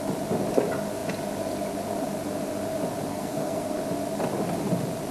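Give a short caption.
African elephant feeding, its trunk tearing and pulling at dry grass: scattered snaps and rustles over a steady low hum.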